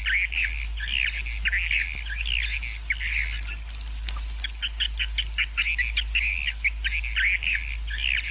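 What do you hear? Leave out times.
Edible-nest swiftlet colony roosting call ('suara inap'), a recording played to lure swiftlets to settle: dense, rapid twittering chirps.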